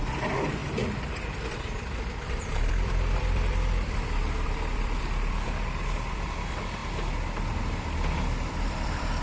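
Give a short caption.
Diesel engines of heavy Tata tipper dump trucks running low and steady as the trucks crawl through mud.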